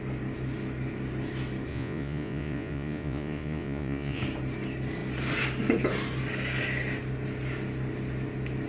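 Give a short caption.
Light knocks and clicks of kitchen tools handled on a plastic board while rounds of sablé dough are pressed out by hand, over a steady low hum.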